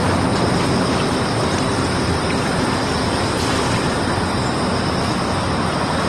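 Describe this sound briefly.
Sea waves washing on the shore.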